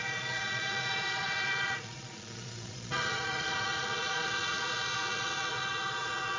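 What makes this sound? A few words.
train whistle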